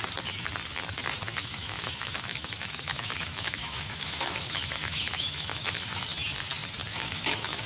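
Steady monsoon rain falling on a flooded pond and the surrounding leaves, with many irregular close drips and taps. A few short high chirps sound about half a second in.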